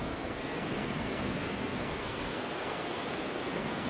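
Steady rush of churning whitewater where a waterfall pours into a pool.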